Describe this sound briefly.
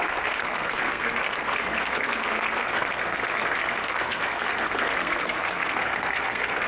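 Theatre audience applauding.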